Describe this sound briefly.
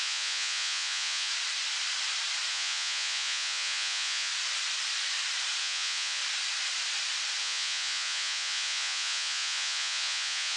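Fountain jet splashing steadily into its pond: an even, unbroken rush of falling water.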